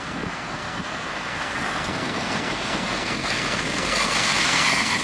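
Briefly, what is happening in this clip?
Cars driving past with wind on the microphone.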